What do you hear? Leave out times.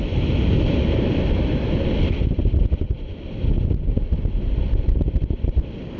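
Rushing wind buffeting the camera microphone on a paraglider in flight.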